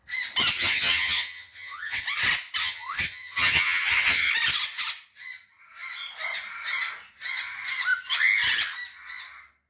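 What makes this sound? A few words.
parrot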